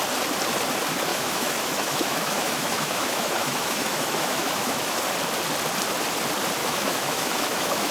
strong river gurgling
Stream running noisily over stones, gurgling in pools. Recorded on Zoom H2 in the south of sweden.
gurgling, waterfall, babbling, flowing, brook, creek, stream, river, running, water, rivulet